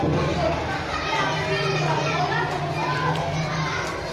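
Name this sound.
children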